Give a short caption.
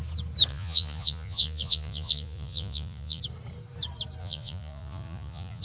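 Baby chicks peeping.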